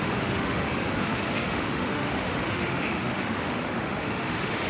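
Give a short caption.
Steady wash of ocean surf and wind on an open beach.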